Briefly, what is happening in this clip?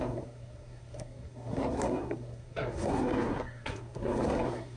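A painting spinner turned by a gloved hand, giving several rubbing, scraping drags with a few light knocks. The spinner runs stiffly, which the artist puts down to the shower cap underneath restricting it.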